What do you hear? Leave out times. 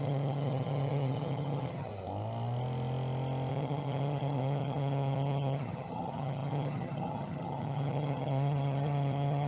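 Two-stroke gas string trimmer engine being run up.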